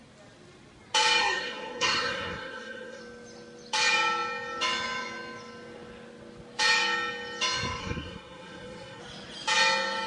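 Church bells ringing a two-stroke pattern: a pair of strikes on two different-pitched bells, repeated four times about every three seconds, each stroke ringing on and dying away.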